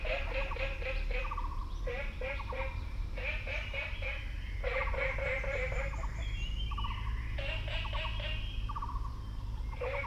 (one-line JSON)
{"title": "蓮華池藥用植物標本園, Yuchi Township - In the Plaza", "date": "2016-04-26 07:06:00", "description": "Frogs chirping, Birds singing", "latitude": "23.92", "longitude": "120.89", "altitude": "700", "timezone": "Asia/Taipei"}